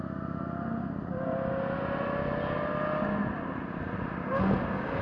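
Modified Aston Martin V12 Vantage S approaching under hard acceleration, its V12 engine revving up through the gears. The pitch climbs, drops at an upshift about a second in, and climbs again, getting louder toward the end as the car nears.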